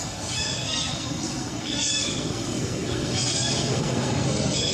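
A series of short, high, arching animal calls, about five of them spaced irregularly, over a low rumble that grows louder toward the end.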